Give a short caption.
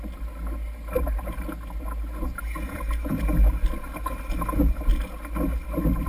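Wind buffeting the microphone over water rushing and slapping against a fishing kayak's hull as a hooked tarpon pulls it through the chop, with irregular knocks and splashes throughout.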